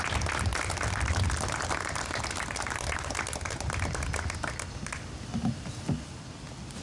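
Audience applauding, the clapping fading out about four and a half seconds in.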